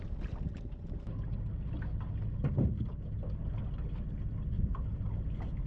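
Knocks and rattles of a wire crab pot and its rope being hauled in and handled aboard a small aluminium boat, with one louder clunk about two and a half seconds in, over a steady low rumble.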